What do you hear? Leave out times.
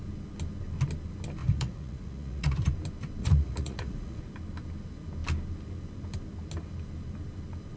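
Scattered, irregular clicks and taps of a computer keyboard and mouse, over a faint steady low hum.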